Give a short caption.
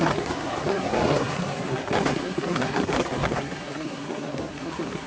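A CH-53 heavy-lift helicopter's rotors and turbine engines.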